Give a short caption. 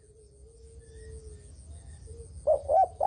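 Female spotted dove cooing to call a male.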